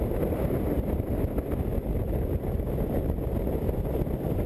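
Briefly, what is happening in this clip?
1984 BMW R100RS air-cooled flat-twin running steadily at highway cruising speed, its drone mixed with a deep, even rush of wind.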